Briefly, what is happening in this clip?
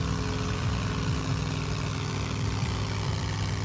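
Engine of a lifted mud truck with a Volkswagen bus body running at steady revs as it crawls through a mud pit on oversized lugged tyres.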